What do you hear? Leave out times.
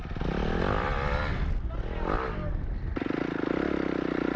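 Honda dirt bike engine revving up and down repeatedly as it is ridden over the track, the pitch climbing under throttle and dropping back.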